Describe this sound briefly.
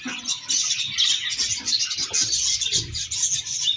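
A colony of budgerigars chirping and chattering continuously, many birds at once.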